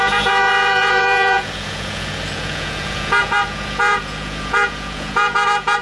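Car horns of a wedding convoy honking in celebration: one long two-note blast for about two seconds, then a couple of short toots and a quick run of short toots near the end. Car engines run at a low speed underneath.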